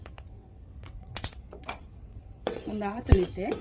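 A spatula scraping and clicking against a steel kadai as dry grains are stirred and roasted, in a few separate strokes. A voice starts speaking near the end.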